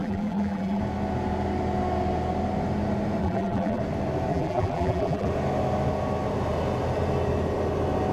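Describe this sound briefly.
John Deere 9500 combine running steadily at working speed while its unloading auger empties soybeans into a grain truck: a constant machine drone with a steady hum.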